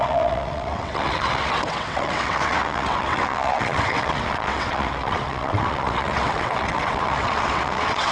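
Ice hockey skates scraping on the rink ice, with scattered sharp clicks of sticks and pucks; a louder scrape comes about three and a half seconds in.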